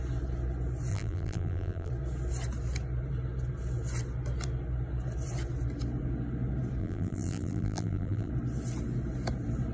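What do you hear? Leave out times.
Baseball trading cards being flipped through one at a time.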